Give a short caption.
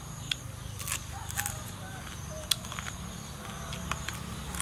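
Salted crab being eaten close to the microphone: irregular sharp cracks and clicks of shell being bitten and pulled apart, over a steady faint high hum.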